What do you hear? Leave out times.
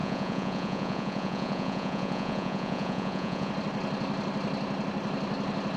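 Heavy engine idling steadily.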